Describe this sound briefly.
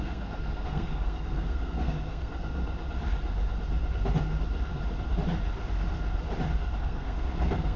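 JR East Joban Line local electric train running, heard from inside the front car. There is a steady low rumble of wheels on the rails, faint scattered clicks, and a thin steady high whine.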